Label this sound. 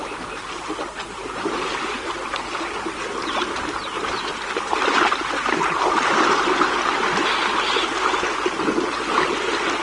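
water splashing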